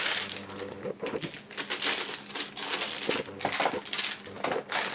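Clear plastic packaging bag crinkling and rustling as it is handled, in irregular bursts.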